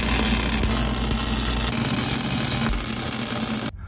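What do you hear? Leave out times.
MIG welder arc crackling steadily as a steel patch is welded into a car's frame rail.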